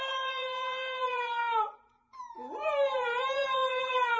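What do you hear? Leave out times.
Husky puppy howling.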